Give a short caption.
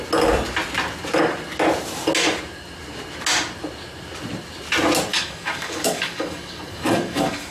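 Chicken wire being cut and worked by hand, with scattered sharp clicks and rattles.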